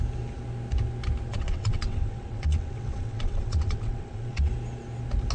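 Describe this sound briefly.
Typing on a computer keyboard: irregular key clicks, sometimes in quick runs, over a steady low hum.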